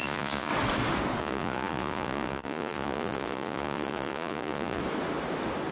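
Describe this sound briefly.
River water rushing over a shallow riffle, a steady noise.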